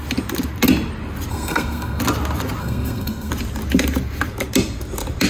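Plastic push-in rivet clips being pressed into holes in a rail under the vehicle, snapping in with a handful of sharp, irregular clicks over a low hum.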